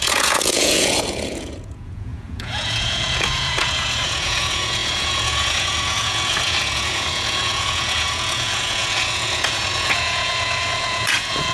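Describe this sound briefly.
Plastic toy play set and toy engines being handled: scattered sharp plastic clicks and knocks.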